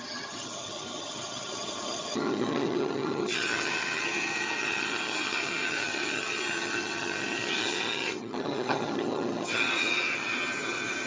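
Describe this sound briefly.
Table saw cutting a glued-up walnut and purpleheart board fed through on a crosscut sled.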